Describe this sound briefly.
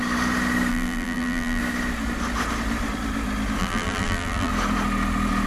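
Triumph motorcycle engine running at low road speed, heard from the rider's seat.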